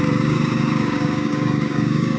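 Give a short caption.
Small engine of a Honda walk-behind paddy reaper running steadily under load while cutting rice stalks, growing fainter as the machine moves away.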